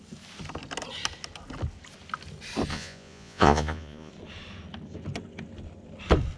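Hollow knocks and thuds on a plastic fishing kayak as a hooked fish is played from it, over a steady hiss of water and wind. The loudest knock comes a little before the middle, another near the end, with fainter clicks between.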